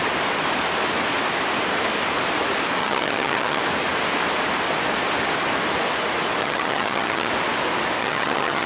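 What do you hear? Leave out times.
Water of a stream rushing steadily.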